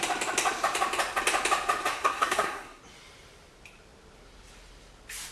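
Small hand-pump pressure sprayer being pumped up: a fast run of squeaky plunger strokes that stops about two and a half seconds in. A couple of seconds later there is one short hiss of spray.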